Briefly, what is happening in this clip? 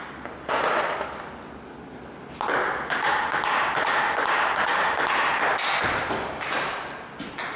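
Table tennis rallies: quick clicks of the ball bouncing on the table and off rubber bats as blocks are fed in. A louder, sharper hit.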